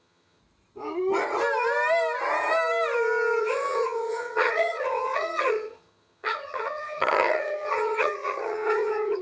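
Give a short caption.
Two Alaskan malamutes howling together.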